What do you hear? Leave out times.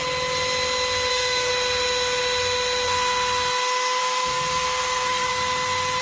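Electric power tool motor running steadily at high speed, a constant whine, with a lower rumble underneath that drops out several times.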